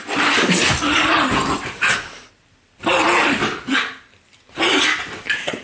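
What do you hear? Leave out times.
Small dog growling and barking in play with a ball in its mouth, in three rough bursts separated by short pauses.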